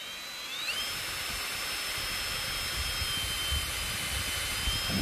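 Kobalt cordless drill drilling out a broken bolt in an engine block: the motor whine climbs to full speed about a second in, holds steady, and drops back near the end. The bit is cutting through the softer part of the bolt, past its weld-hardened end.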